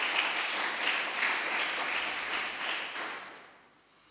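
A church congregation clapping their hands in thanks, dying away about three and a half seconds in.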